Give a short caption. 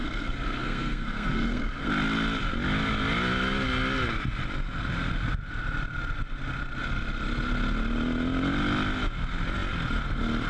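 KTM enduro motorcycle's engine heard from on board while riding a dirt trail, its revs rising and falling with the throttle.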